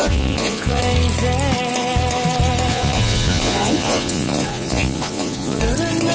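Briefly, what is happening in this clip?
Sliced red onion and ginger sizzling in hot oil in a steel pot while a metal spatula stirs and scrapes them against the pot's bottom.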